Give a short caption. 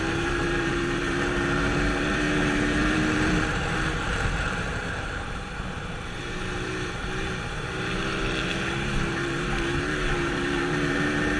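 Dirt bike engine heard from on the bike, running hard on the straights and dropping in pitch as the throttle is backed off for each turn, several times over, with wind noise.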